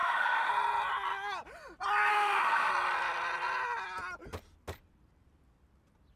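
A man screaming at the top of his voice: two long, loud held screams with a brief break between them, followed by two sharp knocks.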